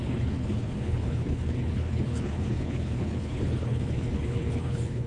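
Combine harvester running in a cornfield, heard from inside the cab: a steady low drone with a constant mid-pitched whine. A few faint ticks sound near the end.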